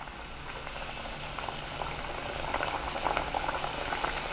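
Mandazi dough pieces deep-frying in hot oil: a steady bubbling sizzle that grows a little louder in the first second as the pieces go in, with a few small pops about two seconds in.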